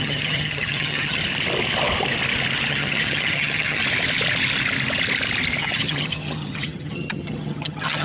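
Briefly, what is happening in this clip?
Lure casting and retrieving with a rod and reel over open water.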